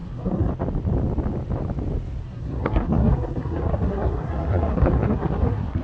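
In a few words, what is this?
motorcycle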